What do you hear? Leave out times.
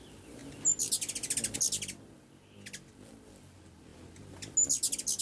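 Hummingbirds chattering at a nectar feeder.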